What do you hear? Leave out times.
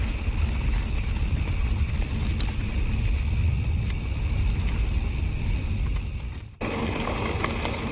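Rockrider XC100S mountain bike ridden along a dirt forest track: a steady rumbling noise of tyres on dirt and the bike rattling, with scattered small clicks.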